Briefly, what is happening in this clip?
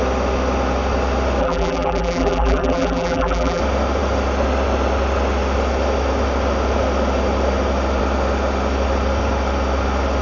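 Triumph Explorer motorcycle engine running at a steady, unchanging note, with no revving or gear changes.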